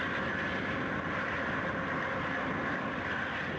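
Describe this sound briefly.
Loaded coal train led by two Union Pacific diesel locomotives rolling by, a steady mix of engine noise and wheels on rail, slowly fading as it moves away.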